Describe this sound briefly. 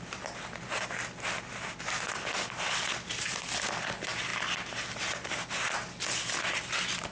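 Paper banknotes (US $20 bills) being handled and flipped through: crisp crinkling and rustling of the bill paper, with several louder flurries as the bills are moved.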